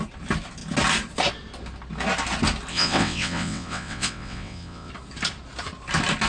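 Plastic case of a Commodore Amiga A600 being handled as its top shell, keyboard attached, is lifted off the base and set down: a few sharp clicks and knocks, the loudest about half a second in and near the end, with soft rustling between.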